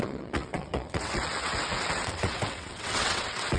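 Aerial fireworks going off: a rapid string of sharp bangs and pops, thickening into dense crackling in the middle, with a louder bang near the end.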